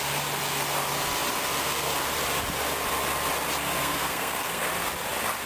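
Steady mechanical hum of an outdoor air-conditioning unit running, with a faint high tone over it.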